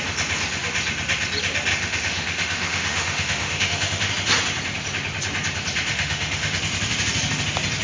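An engine running steadily at idle: a low, even hum with a regular throb.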